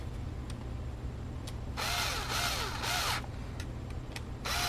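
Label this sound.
electric screwdriver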